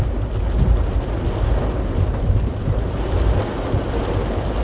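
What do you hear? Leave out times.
Heavy rain falling on a car, heard from inside the cabin over the low rumble of the car driving.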